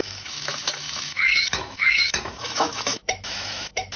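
Sliced onions, garlic and green chilli sizzling in hot oil in an iron wok, stirred with a metal spatula in a few strokes.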